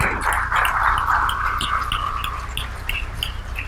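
Audience applauding: dense clapping that thins over about three seconds into a few scattered claps.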